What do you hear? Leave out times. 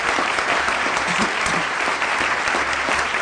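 A large audience applauding.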